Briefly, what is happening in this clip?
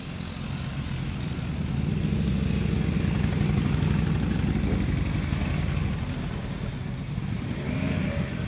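A line of motorcycles riding slowly past one after another and pulling up, engines running at low revs.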